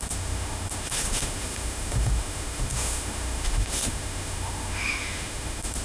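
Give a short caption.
Computer keyboard keys and mouse buttons clicking at an irregular pace, about a dozen sharp taps, some in quick pairs or short runs, over a steady low hum.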